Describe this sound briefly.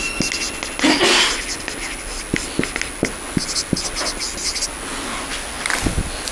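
Marker pen writing on a whiteboard: faint, scattered short strokes and ticks.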